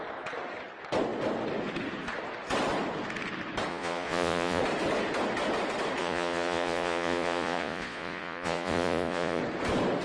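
Heavy, continuous small-arms gunfire: loud rifle shots fired in rapid bursts, many overlapping with no pause.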